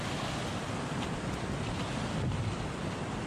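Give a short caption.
Fast-flowing creek water rushing steadily.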